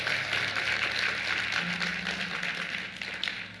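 Applause and hand-clapping from a small congregation, fading away toward the end.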